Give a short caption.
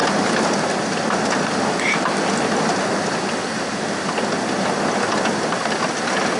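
Heavy thunderstorm rain falling as a steady hiss.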